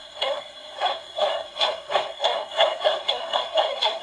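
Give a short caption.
Massoth sound decoder in an LGB 2075 garden-railway steam locomotive playing steam chuffs through the model's loudspeaker.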